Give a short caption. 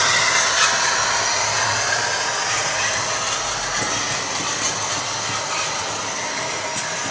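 HO-scale model train, a Piko NS class 1100 electric locomotive with DCC sound hauling a rake of coaches, running along the layout track. A steady rolling rumble and whir that eases off slowly as the train pulls away.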